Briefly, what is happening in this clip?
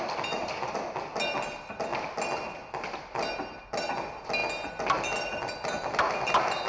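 Two long strings of rapid airsoft pistol fire.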